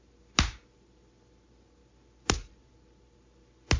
Sound effects > Human sounds and actions
Sound made by punching my thigh. Was recorded with an iPhone SE and edited with Audacity.